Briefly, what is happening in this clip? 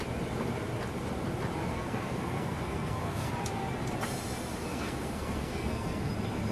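Inside a 2010 NABI 416.15 transit bus under way.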